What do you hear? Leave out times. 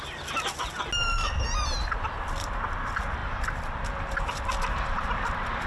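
Chickens clucking.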